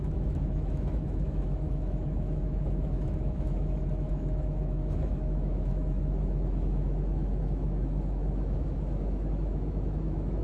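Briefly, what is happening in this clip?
Cabin noise of a Scania OmniCity N280UA articulated bus on the move.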